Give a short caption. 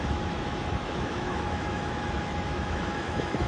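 A freight train's open wagons rolling past with a steady rumble of wheels on rail. A faint, steady whine sits above the rumble.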